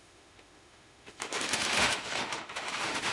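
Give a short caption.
Plastic poly mailer bag crinkling and crackling as it is handled and opened.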